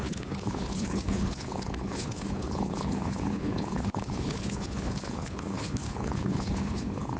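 Cat purring steadily, close up, a continuous low rumble while a kitten nurses on its mother.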